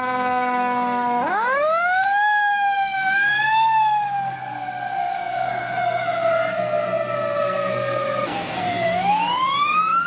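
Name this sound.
siren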